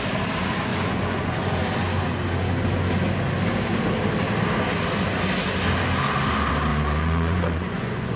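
Interior noise of a moving road vehicle in traffic: the engine running under a steady wash of road noise, its low note deepening for a second or so about six seconds in.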